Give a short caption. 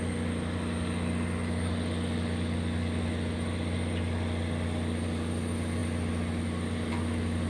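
Boat engine running at full power.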